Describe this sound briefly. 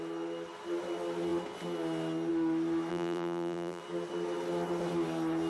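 Eureka Maxima upright vacuum cleaner running as it is pushed over a rug, a steady motor hum whose pitch dips briefly a few times as the head is worked back and forth. Its brush roll is broken.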